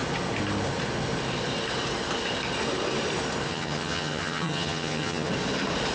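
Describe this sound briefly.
HOAP humanoid robot whisking eggs in a plastic bowl: steady mechanical whirring and hiss from the moving arm, with a few light clicks of the wire whisk against the bowl.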